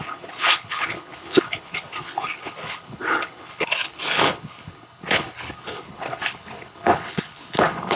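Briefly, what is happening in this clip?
Garden spade digging into mulch-covered soil in a raised bed: irregular crunches, scrapes and soft thuds as the blade cuts in and lifts, with short pauses between strokes.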